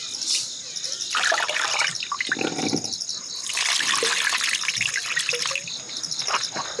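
Rice being washed in a pot: water splashing and sloshing over the grains, then the cloudy rinse water pouring off onto the ground as the pot is tipped, with a few knocks near the end.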